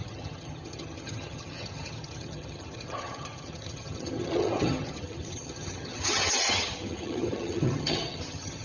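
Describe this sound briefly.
A mostly quiet kitchen, broken by a few light knocks and clatters of kitchenware around a steel pressure cooker.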